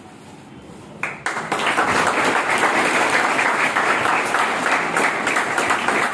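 A small group of people clapping, starting about a second in and stopping abruptly near the end; before it, only faint room tone.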